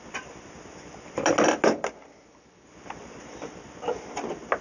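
Small metallic clicks and clinks from hands working the wiring and parts of a radio chassis: a single click, a quick cluster of louder clinks about one and a half seconds in, then fainter scattered ticks.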